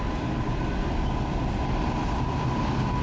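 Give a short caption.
Union Pacific double-stack intermodal train rolling past with steady wheel and rail rumble from the container cars.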